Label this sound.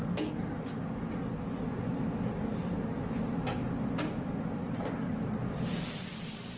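griddle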